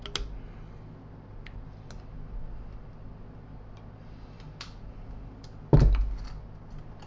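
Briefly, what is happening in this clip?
Small clicks and taps of tools and vacuum motor parts being handled.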